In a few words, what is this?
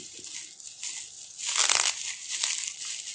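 bubble wrap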